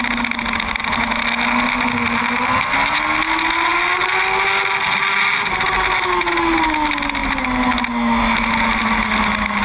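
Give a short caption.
2006 Yamaha YZF-R1 SP's inline-four engine at track speed, heard from the bike's onboard camera under steady wind rush.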